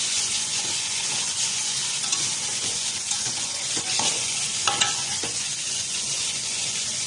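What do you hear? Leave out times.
Raw chicken pieces sizzling in hot oil with sautéed onion and garlic in a metal pot, a steady frying hiss, while a metal spoon stirs them with occasional scrapes and clinks against the pot.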